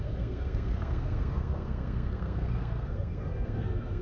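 Busy street ambience: many people talking at once, with no single voice standing out, over a steady low rumble.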